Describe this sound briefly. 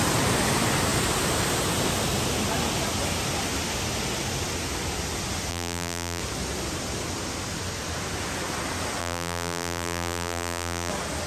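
Mountain stream cascading over rocks.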